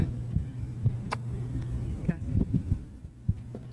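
Handling noise from a handheld microphone as it is passed from one person to another and carried: a series of soft, irregular knocks and thumps. A steady low hum from the sound system runs underneath.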